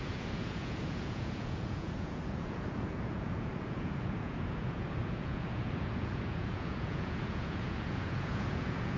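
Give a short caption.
Ocean surf breaking and washing, heard as a steady rush of noise with wind on the microphone.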